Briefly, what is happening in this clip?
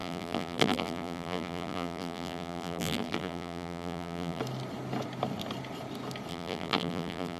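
Sewer inspection camera's push cable being pulled back and wound onto its reel, with irregular clicks and knocks over a steady low hum.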